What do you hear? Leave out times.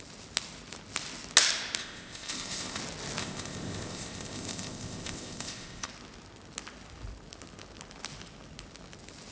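Wood fire crackling with scattered small pops.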